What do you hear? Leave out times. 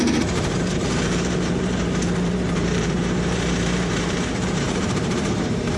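Craftsman Professional wood lathe running, with a turning gouge cutting a long walnut handle blank as it spins: a steady motor hum under the scraping of the tool on the wood.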